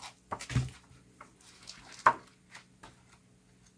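A hardcover colouring book being opened and its pages leafed through: a few soft thumps and paper rustles, the sharpest about two seconds in.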